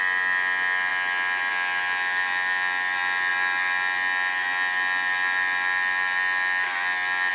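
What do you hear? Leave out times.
Remington HC5800 cordless hair clipper's motor running with a steady high-pitched buzz.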